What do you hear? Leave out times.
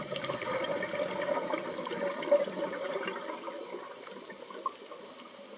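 A scuba diver's regulator breathing underwater.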